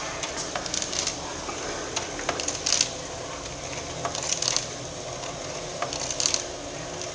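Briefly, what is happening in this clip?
Irregular crackles and clicks over a steady low hum.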